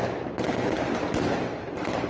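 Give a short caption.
Many fireworks going off at once.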